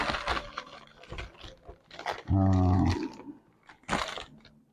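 Newspaper and paper packing rustling and crumpling as it is pulled from a shipping box and unwrapped, with a sharp tearing rustle a little after four seconds. A short hummed voice sound comes about halfway through.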